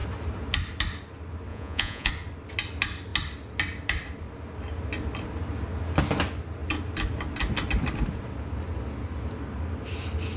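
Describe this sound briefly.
Clusters of quick hammer blows, steel on steel, on a seized, broken bolt in a Fiat 640 tractor's cast-iron manifold held in a vise. The bolt is struck to jar it loose.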